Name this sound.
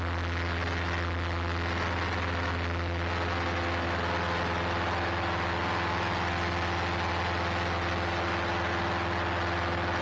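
paramotor engine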